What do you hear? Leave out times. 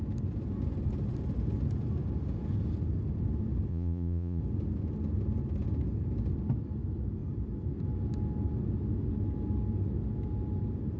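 Cabin noise of a Boeing 787-9 taking off, heard over the wing: the GEnx engines at takeoff thrust with a heavy low rumble from the wheels on the runway.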